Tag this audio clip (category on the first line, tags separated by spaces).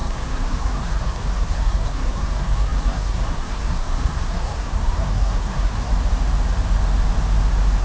Soundscapes > Nature
phenological-recording nature alice-holt-forest raspberry-pi field-recording soundscape natural-soundscape meadow